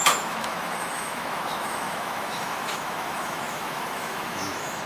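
A single sharp knock just after the start, then steady outdoor background noise with small birds chirping now and then, more often toward the end.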